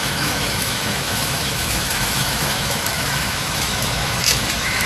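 Firewood burning faintly in a small clay stove, a low steady rumble with a single sharp crackle about four and a half seconds in.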